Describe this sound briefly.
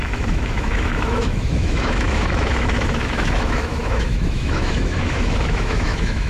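Wind buffeting the microphone with a steady low rumble, over mountain-bike tyres rolling and crunching on loose slate gravel during a fast downhill run.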